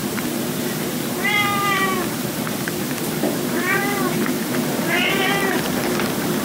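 An animal calling faintly three times, short cries about two seconds apart, each rising then falling in pitch.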